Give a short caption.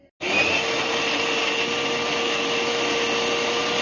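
Mixer grinder (mixie) motor running with its steel jar, grinding grated coconut, green chillies, garlic and spices into a paste.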